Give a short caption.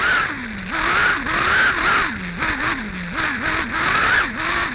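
Small nitro glow engine of a 1/8-scale RC8B off-road buggy, heard close up from an on-board camera.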